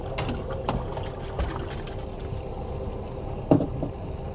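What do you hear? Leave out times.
Boat motor running steadily at trolling speed with water noise around the hull.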